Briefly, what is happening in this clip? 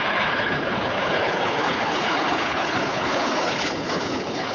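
Airbus A340-300's four CFM56 jet engines as the airliner passes low overhead on final approach.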